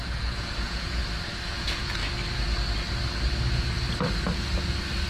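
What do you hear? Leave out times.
Engine oil trickling from the opened oil filter housing into the funnel of a drain pan, over a steady low shop rumble.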